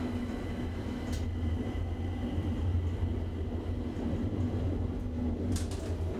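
Deve/Schindler hydraulic elevator car travelling in its shaft: a steady low hum from the hydraulic drive, with a few faint clicks about five and a half seconds in.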